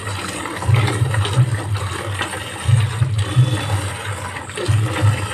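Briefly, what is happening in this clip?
Milk squirting by hand from a cow's teats into a nearly full bucket of foamy milk, a frothy hissing splash in quick pulses with each pull.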